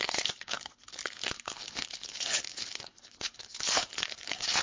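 Wrapper of a 2019 Luminance football trading-card pack being torn open and crinkled by hand: a dense run of crackling and small tears, louder about two and a half and four seconds in.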